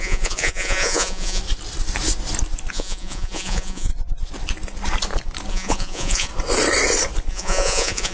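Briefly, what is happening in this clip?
Close-miked eating of spicy braised beef bone marrow: chewing and wet mouth sounds, with a metal spoon scraping marrow out of the bone. A few louder sharp bursts are scattered through, over a steady low hum.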